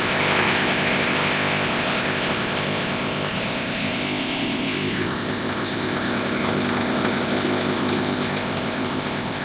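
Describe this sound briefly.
Vibro sifter running: its vibratory motor shakes the stainless steel sieve deck with a steady mechanical hum while powder is screened through the mesh and pours from the discharge spout.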